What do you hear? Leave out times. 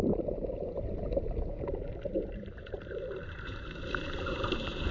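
Muffled churning of sea water heard through a camera held under the surface, a low dull rumble with the highs cut away.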